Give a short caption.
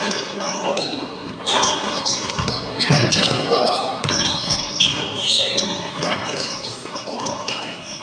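Live sound of a pickup-style basketball game: a basketball bouncing on a hardwood gym floor, with short knocks scattered throughout and players' voices calling out between them.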